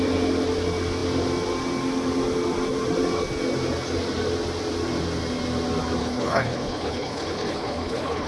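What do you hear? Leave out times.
Outboard motor pushing a small skiff at speed: a steady engine hum over a hiss of wind and rushing water.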